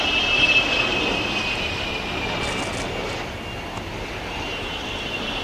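Jet aircraft engine whine as the jets pass: a high whine that drops slightly in pitch and fades, then comes back near the end.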